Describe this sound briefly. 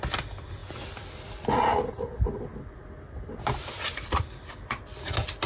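Hands handling a DVD disc and its plastic DVD case.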